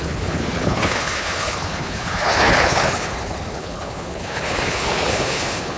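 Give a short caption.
Small surf breaking and washing up the beach in slow swells.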